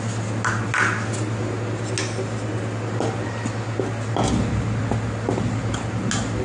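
Plastic spoon stirring dry rice flour in a ceramic bowl, knocking against the bowl in a string of irregular sharp taps, over a steady low hum.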